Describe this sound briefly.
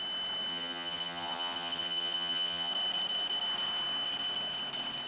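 CNC laser engraving machine running while it engraves black stone.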